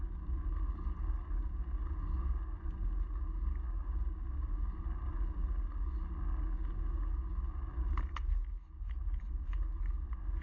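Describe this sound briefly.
Wind buffeting and road rumble on the microphone of a handlebar-mounted camera on a moving bicycle, steady throughout, with a few short knocks from bumps in the road surface.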